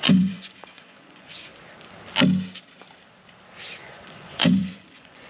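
Sledgehammer driving steel splitting wedges into a dead white oak log: four heavy ringing blows about two seconds apart, the last as it ends, as the log cracks open along the wedged seam.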